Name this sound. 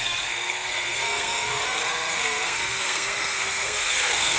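drill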